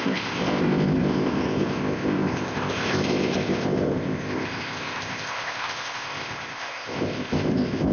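John Deere 6145R tractor's six-cylinder diesel running under load as it pulls a KUHN rotary hay rake through cut grass. The sound dips for a couple of seconds past the middle, then grows louder again near the end.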